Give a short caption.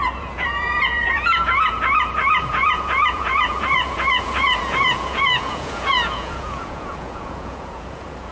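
Gulls calling: a few scattered cries.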